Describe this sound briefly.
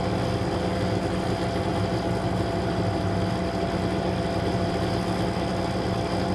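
Case IH 2188 combine harvester's six-cylinder diesel engine running steadily.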